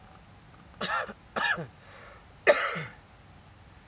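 A man coughing three times in harsh bursts, each dropping in pitch, the last the loudest.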